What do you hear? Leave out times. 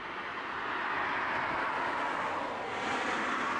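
A vehicle passing by.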